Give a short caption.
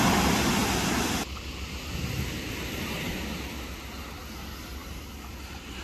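Sea waves breaking and surf rushing, a steady loud rushing noise with a low rumble beneath.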